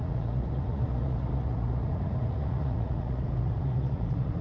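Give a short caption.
Delivery truck on the road: a steady low drone of engine and road noise.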